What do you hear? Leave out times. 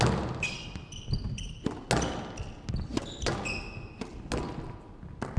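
Squash rally.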